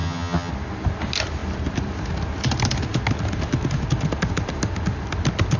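Fingertips tapping on a smartphone's touchscreen, heard through the phone's own microphone as an irregular run of quick clicks that starts sparse and grows busy in the second half.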